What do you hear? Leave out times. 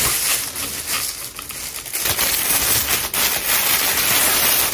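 Thin plastic carrier bag rustling and crinkling as it is untied and opened.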